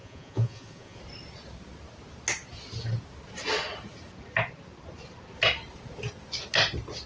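Playing cards being dealt and turned face up onto a cloth card mat: a handful of sharp card snaps, the loudest near the end, with soft sliding swishes between.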